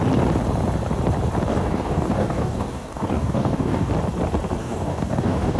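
Wind buffeting the microphone at road speed, with the motorcycle taxi's engine running beneath it.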